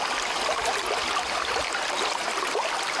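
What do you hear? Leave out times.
Shallow rocky stream running steadily over stones, a continuous babble of water.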